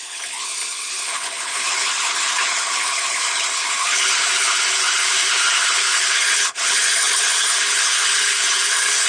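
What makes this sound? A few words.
drill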